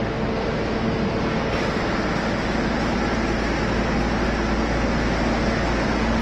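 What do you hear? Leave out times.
Steady din of washing-machine recycling-line machinery running.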